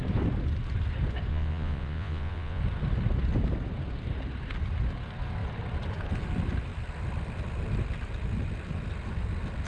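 Wind buffeting the microphone of a GoPro carried on a moving bicycle, a steady low rumble.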